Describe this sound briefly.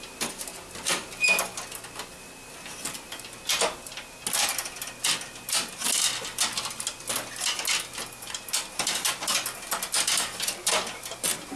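Irregular clicks, taps and rubbing as flexible water-cooling tubing is pushed and bent through a computer case, knocking against the case's panels and fittings.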